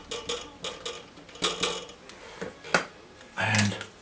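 Short, scratchy dabs and scrapes of a painting tool on wet watercolour paper as rocks are put in along a shoreline, with a sharper click about three seconds in. A brief low vocal sound comes near the end.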